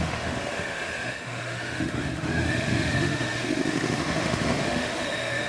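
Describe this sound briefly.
Electric hand mixer running steadily, its beaters whisking batter in a glass bowl.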